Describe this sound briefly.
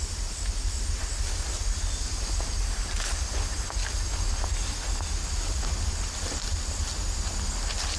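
Outdoor ambience: a steady low rumble with a constant high insect drone over it, and a few soft footsteps in grass.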